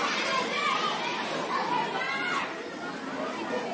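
Many children's voices chattering and calling out at once, a steady babble of play with no single speaker standing out.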